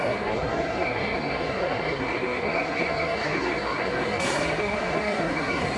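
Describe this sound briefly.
EWS Class 66 diesel locomotive passing slowly, its EMD two-stroke V12 engine running with a steady mixture of rumble and whine.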